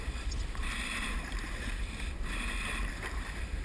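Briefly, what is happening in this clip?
Stand-up paddle strokes.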